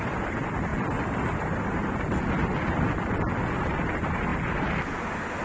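Wind buffeting the microphone of a camera carried along on a moving bicycle: a steady rushing noise that eases slightly about four and a half seconds in.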